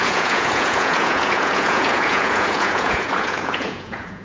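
An audience applauding, the clapping thinning out and dying away near the end.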